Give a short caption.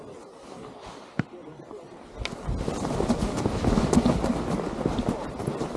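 Wind buffeting the camera microphone as a paraglider pilot runs down a snow slope to launch, with running footsteps in the snow.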